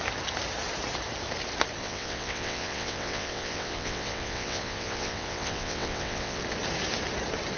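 Steady rain falling, with a single sharp tick about one and a half seconds in.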